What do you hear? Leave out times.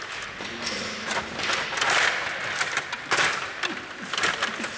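Stiga table hockey game in play: the metal control rods rattle, and the plastic players and puck click and knock against each other and the boards in irregular bursts.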